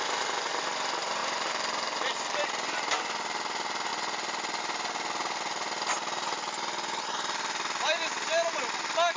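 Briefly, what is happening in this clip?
Wheel Horse 701 garden tractor's single-cylinder Kohler engine running steadily as the tractor drives with its plow.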